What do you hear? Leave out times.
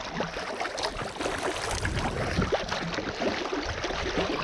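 Kayak paddle blades dipping and splashing in choppy sea water, with water sloshing against the plastic hull; a steady, noisy wash.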